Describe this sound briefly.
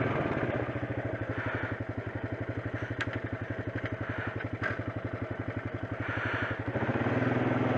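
ATV engine running as the machine rides along a rough trail.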